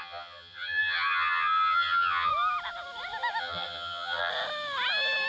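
Children shrieking with excitement as they ride a snow tube downhill: several high voices at once in long, gliding squeals. The squeals are loudest from about a half to two seconds in, and a second burst comes near the end.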